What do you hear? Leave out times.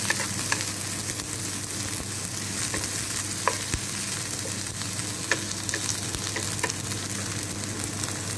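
Chopped avarakkai (flat beans) sizzling steadily as they sauté in oil in a pan, stirred with a wooden spatula that taps and scrapes against the pan every so often.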